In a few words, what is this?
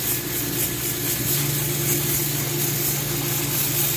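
air blow gun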